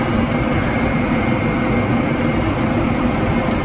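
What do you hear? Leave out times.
Cooling fans of several Apple Xserve cluster nodes running in a rack as another node boots.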